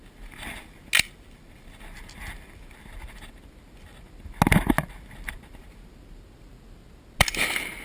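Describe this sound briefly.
Rifle gunfire in open desert. First comes a rapid string of about a dozen shots, each rolling into a long echo off the surrounding hills.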